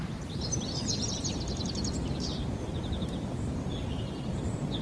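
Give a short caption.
Small birds singing, many short chirps and trills, over a steady low background rumble.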